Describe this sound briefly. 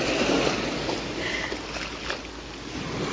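Small sea waves breaking and washing up a pebbly sand shore.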